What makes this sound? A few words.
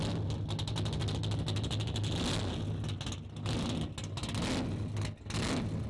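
car engine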